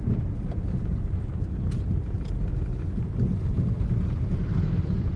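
Steady low rumble of engine and road noise heard inside the cabin of a Maruti Suzuki SX4 car driving along a road.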